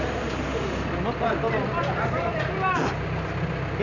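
The engine of the lifting machine running steadily under faint calls from the crew, with one short shout about three seconds in.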